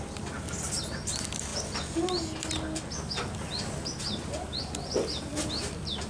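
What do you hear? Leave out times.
Small birds chirping: many short, high, downward-sliding peeps repeated throughout, with scattered light clicks and rustles.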